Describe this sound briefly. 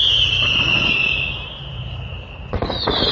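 Fireworks display.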